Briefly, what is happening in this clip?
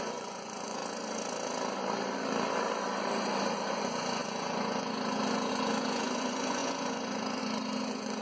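Scroll saw running with a steady motor hum and the rasp of its reciprocating blade cutting through MDF board.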